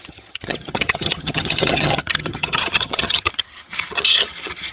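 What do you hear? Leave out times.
A spanner clicking and clattering in short runs as the nut on a new anti-roll bar drop link is tightened, with light metal-on-metal clinks and scrapes from the tool against the suspension.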